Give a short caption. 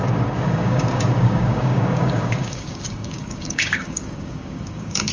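Kitchen water sounds. A pot of water boils steadily on a gas burner, with scattered drips and small knocks.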